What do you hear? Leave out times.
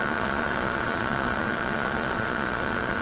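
Motor and propeller of an FPV model plane running at steady cruise, heard through the onboard camera as a constant drone with a whine over rushing air.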